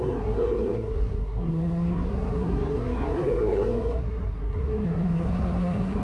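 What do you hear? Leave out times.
C6 Corvette's V8 engine pulling under load, heard from inside the cabin over road and wind noise.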